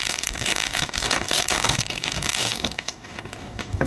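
Gold foil wrapper of an O-Pee-Chee Premier baseball card pack crinkling and tearing as it is pulled open by hand: a dense run of sharp crackles that dies down after about three seconds, leaving a few faint clicks as the cards are handled.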